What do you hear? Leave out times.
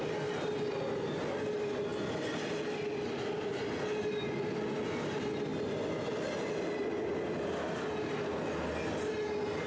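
Double-stack intermodal container train rolling past at close range: a loud, steady rumble of wheels on rail, with a steady whine running through it.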